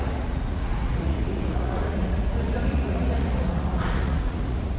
Cl., Medellín, Antioquia, Colombia - Ambiente CPTV
Ambiente grabado en el centro de producción de televisión de la Universidad de Medellín, durante el rodaje del cortometraje Aviones de Papel.
Sonido tónico: voces, pájaros cantando.
Señal sonora: objetos moviéndose.
Equipo: Luis Miguel Cartagena Blandón, María Alejandra Flórez Espinosa, Maria Alejandra Giraldo Pareja, Santiago Madera Villegas, Mariantonia Mejía Restrepo.
4 October, 08:21